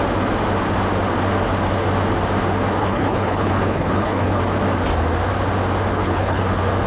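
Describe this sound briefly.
Caterpillar motor grader's diesel engine running steadily.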